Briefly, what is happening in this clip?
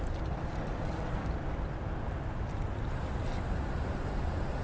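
Steady wind noise buffeting the microphone while riding a KingSong S16 electric unicycle in the rain, a rushing sound heaviest in the low end.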